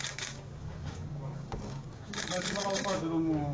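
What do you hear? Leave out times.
Camera shutters firing in rapid bursts, four bursts of quick clicking, with voices murmuring in the background.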